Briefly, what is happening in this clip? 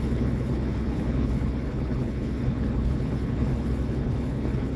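Semi truck running steadily at road speed: a continuous low rumble of diesel engine and road noise.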